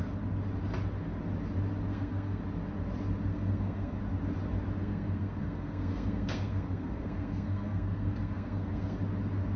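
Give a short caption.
Steady low mechanical hum.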